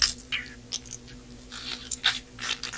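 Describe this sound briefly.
Squishy mesh stress ball being squeezed and pressed by hand, its gel-filled bulges pushing through the netting: an irregular run of short wet squelches and clicks.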